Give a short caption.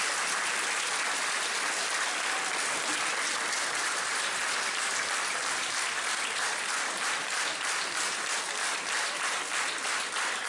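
Audience applauding.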